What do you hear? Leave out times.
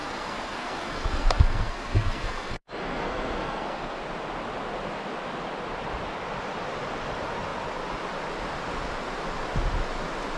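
Rushing river water, a steady wash of noise.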